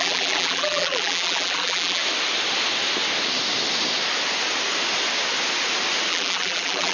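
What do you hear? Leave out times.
Large waterfall pouring down a rock face: a steady, loud rush of water.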